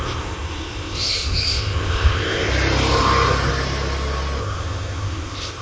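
Motor vehicle engine rumble, growing louder about a second in and easing off near the end, as of a vehicle passing close by.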